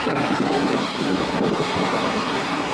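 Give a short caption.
Jet engines of a CRJ regional jet taxiing past, a steady rough rumble that slowly fades.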